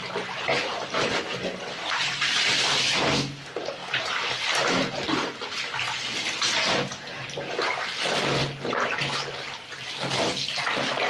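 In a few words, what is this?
laundry water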